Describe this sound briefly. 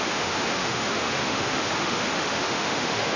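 Whitewater rapids rushing over and around boulders: a steady, unbroken roar of churning river water.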